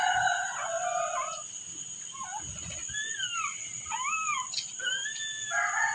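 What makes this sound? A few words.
rooster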